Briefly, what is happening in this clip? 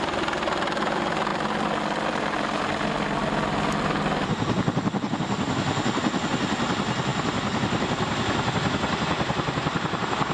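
Military helicopter flying past, mainly the AH-64 Apache attack helicopter: a steady turbine whine over rotor noise.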